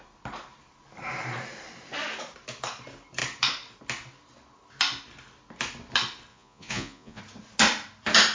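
Plastic one-handed bar clamp being handled on a wooden workbench, giving a series of sharp clicks and knocks at about two a second, loudest near the end, as it is worked to squeeze a knife's cork handle onto the tang. A brief rubbing, handling noise comes about a second in.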